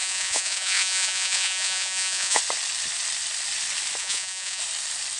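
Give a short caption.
Two beef fillet steaks sizzling in oil in a frying pan.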